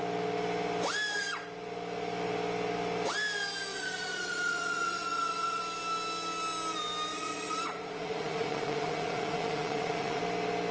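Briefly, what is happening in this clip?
New air die grinder with a burr in its collet being test-run in the air: a few short hissing bursts.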